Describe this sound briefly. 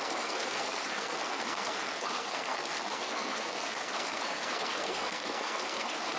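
Steady, even rush of flowing river water, unchanging throughout.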